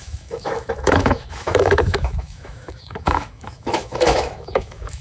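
Toy monster truck knocking and clattering against a hard plastic tub: a handful of separate knocks and rattles, the loudest about one to two seconds in.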